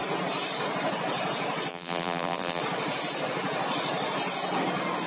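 Automatic band-saw blade sharpener running, its grinding wheel biting one tooth at a time: a short, high grinding hiss about every second and a quarter, over the steady hum and clatter of the motor and tooth-feed mechanism.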